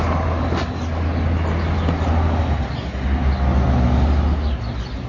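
FAAC electric sliding-gate operator running, its gear motor driving the pinion along the toothed rack of a self-supporting steel sliding gate as the gate travels. It gives a steady low hum that shifts slightly in pitch a couple of times.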